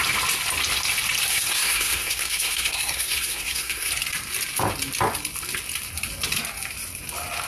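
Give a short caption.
An egg frying in avocado oil and butter in a skillet: a sizzle thick with crackling and popping.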